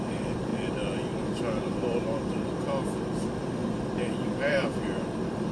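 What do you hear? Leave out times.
Steady drone of a truck's engine and road noise heard inside the cab while driving at highway speed.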